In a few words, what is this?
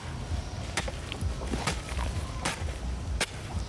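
chicken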